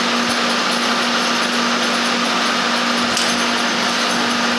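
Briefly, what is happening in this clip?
Metal lathe running steadily during single-point thread cutting.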